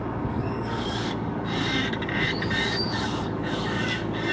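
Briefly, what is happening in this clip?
JCB 3DX backhoe loader's diesel engine running steadily under hydraulic load as the backhoe bucket swings and dumps soil into a steel tractor trolley.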